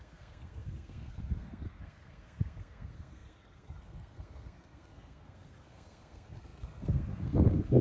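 Wind buffeting the microphone in uneven gusts, a low rumble that is strongest about seven and a half seconds in.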